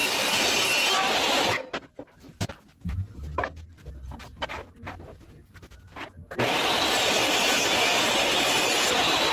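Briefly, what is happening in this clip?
Table saw running and cutting wood, ripping boards along the fence.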